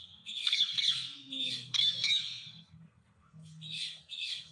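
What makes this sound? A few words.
parakeet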